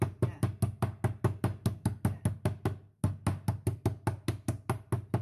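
Raw beef slices being pounded flat on a board to tenderise them, so the meat won't be tough when braised: rapid, even blows about five a second, with a brief pause about three seconds in.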